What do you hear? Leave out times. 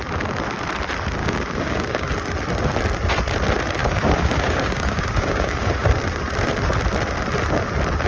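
Steady rushing, crackling noise of wind buffeting the microphone while riding an electric dirt bike.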